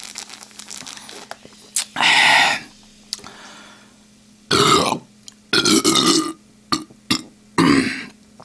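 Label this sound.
burp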